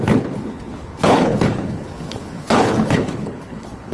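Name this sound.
sign panel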